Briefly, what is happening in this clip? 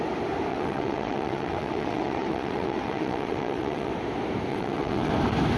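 Ocean surf breaking on a sand beach.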